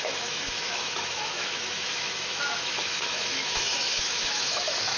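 Tomato sauce sizzling in a frying pan, a steady hiss with a few faint clicks, growing a little brighter about four seconds in.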